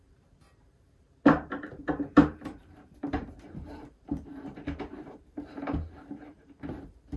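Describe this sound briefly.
Hand screwdriver turning out the screws of a metal landing-gear unit mounted in a balsa model-aircraft wing: runs of small clicks, ticks and light knocks, with two short silent breaks.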